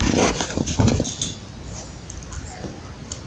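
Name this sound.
handling noise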